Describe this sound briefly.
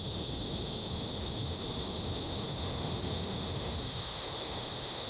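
A steady high-pitched chorus of insects, unbroken throughout.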